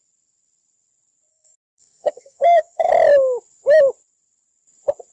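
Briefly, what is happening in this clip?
Doves cooing, a mixed recording of spotted dove, red collared dove and zebra dove calls: short falling coo notes in groups of two to four, with pauses between.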